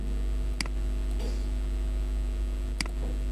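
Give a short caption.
Computer mouse clicking: about a dozen single, sharp clicks at irregular intervals over a steady low mains hum.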